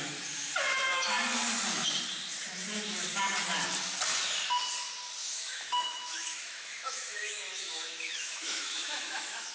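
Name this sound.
voices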